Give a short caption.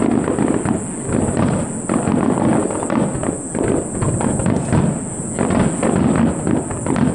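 Aerial fireworks shells bursting in a rapid string of bangs and crackles.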